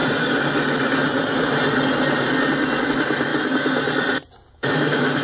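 Double-stack intermodal well cars rolling past: a steady rolling noise of steel wheels on rail. The sound cuts out for about half a second around four seconds in, then resumes.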